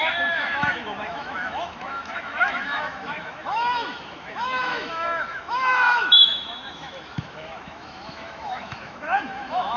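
Footballers shouting to one another across an outdoor pitch, with a couple of thuds of the ball being kicked.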